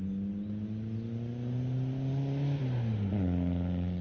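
Volkswagen Caddy Mk1 pickup's diesel engine accelerating past, its note rising slowly and then dropping about three seconds in.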